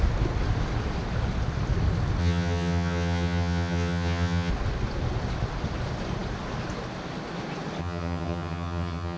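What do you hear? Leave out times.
River water flowing and lapping against a concrete bank, a steady rushing.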